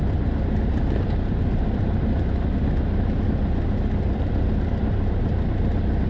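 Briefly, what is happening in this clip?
Single-engine light aircraft's piston engine and propeller running steadily at low taxi power, heard from inside the cockpit.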